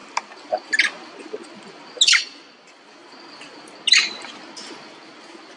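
Two short, sharp high-pitched animal calls about two seconds apart, with a few fainter chirps between, over a steady high insect drone.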